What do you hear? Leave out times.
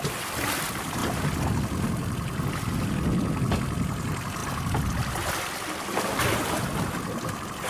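Sea water sloshing and splashing against a small boat.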